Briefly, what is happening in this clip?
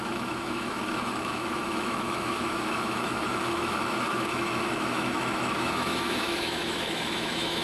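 Drill press running at high speed, its wood-boring cutter cutting through a wooden rifle stock to bore a pillar hole: a steady motor hum under the noise of the cutting.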